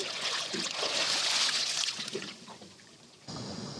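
Water splashing and sloshing as a snorkeler swims at the surface. About three and a half seconds in it cuts abruptly to a steady underwater hiss with a faint high whine.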